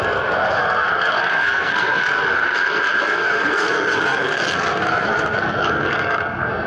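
Saab JAS 39 Gripen fighter jet flying overhead, its single jet engine giving a steady, continuous rushing noise with a brief dip just before the end.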